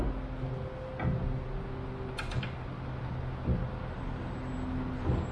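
Scattered knocks and light metal clicks from the landing-gear tube and wooden brackets being handled and fitted, a quick cluster of small ticks about two seconds in, over a steady low hum.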